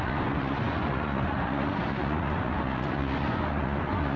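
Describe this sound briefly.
Steady rumbling background noise with no distinct events and no change as the fountain jets rise.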